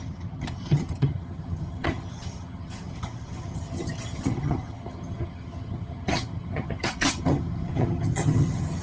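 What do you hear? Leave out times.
A few sharp knocks and clatters of things being handled.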